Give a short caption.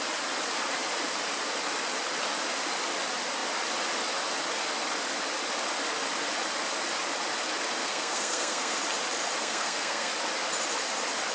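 Tatra mountain stream rushing over rocks in a small cascade: a steady, even rush of water that does not change.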